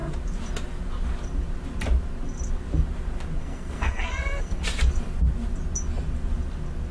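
A domestic cat meows once, a short call that rises and falls, a little past the middle. Scattered soft thumps and taps come before and after it.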